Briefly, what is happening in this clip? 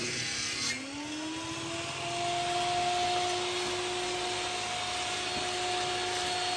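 Electric power saw cutting through a wooden cabinet sheet, with a steady motor hum under the cutting noise.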